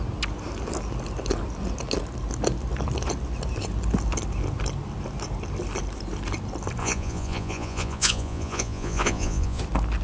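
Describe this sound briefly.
A person chewing food close to a clip-on microphone, with many small wet mouth clicks and smacks.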